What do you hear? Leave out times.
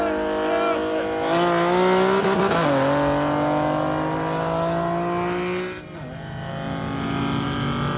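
Tuned Nissan VQ 3.7-litre V6 engines at full throttle in a roll race, climbing in pitch through the gears. The pitch drops sharply at each of several upshifts, and the engines pull up again after each.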